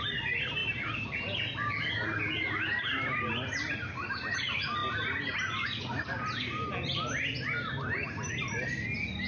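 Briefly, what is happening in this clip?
Several caged contest songbirds singing at once: a dense, unbroken tangle of rapid chirps, trills and whistled phrases overlapping one another.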